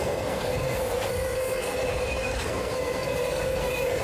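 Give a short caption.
Freight train of autorack cars rolling past: steady rumble of steel wheels on the rails with a continuous hum, and a high wheel squeal that comes and goes several times.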